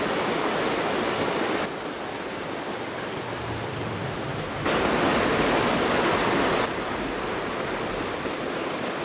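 Fast, rocky mountain creek rushing over stones: a steady rush of white water, whose loudness jumps abruptly up or down a few times.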